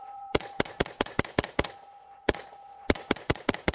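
Stribog SP9A3 roller-delayed 9mm pistol fired rapidly with 115-grain Federal rounds. Two quick strings of about five shots a second are split by a short pause with a single shot. Between shots a steady ring carries on, most likely a steel plate of the rack ringing from hits.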